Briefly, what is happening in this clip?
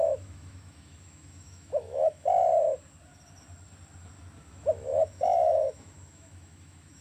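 Spotted dove cooing: a quick short coo run into a longer one.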